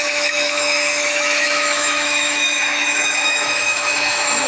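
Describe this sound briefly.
Band saw running steadily and cutting a curved line through a knotty softwood board, its motor hum and blade noise mixed with the even rush of a dust extractor.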